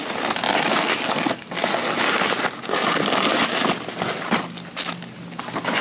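Paper burger wrapper crinkling and rustling as it is unfolded by hand, in irregular crackles with a brief lull about five seconds in.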